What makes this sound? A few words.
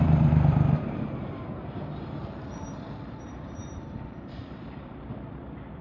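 fire engine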